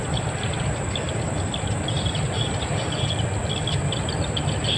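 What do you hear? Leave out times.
Insects chirring steadily, with a constant high-pitched drone and scattered birds chirping, over a low steady rumble.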